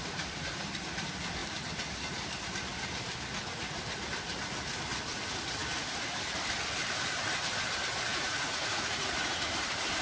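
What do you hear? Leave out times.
Many power looms running together in a weaving shed.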